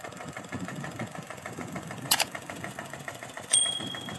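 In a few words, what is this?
power tiller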